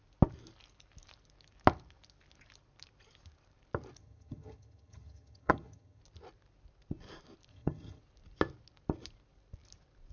Sound effects > Objects / House appliances
Kitchen cooking sound recorded in stereo. Food simmering while stirred with wooden spoon